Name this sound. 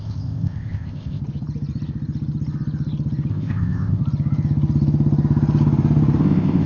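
vehicle engine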